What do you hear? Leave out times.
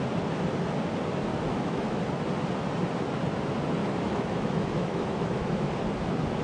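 Small waterfall: water falling and splashing in a steady, even rush with no breaks or changes.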